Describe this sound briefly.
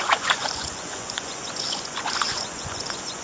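Short, irregular splashes and sloshing of water from a hooked fish being played on a fly rod, over a steady background hiss.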